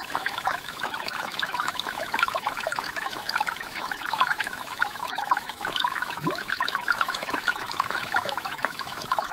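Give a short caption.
Small forest creek trickling steadily over stones, with a few faint low taps now and then.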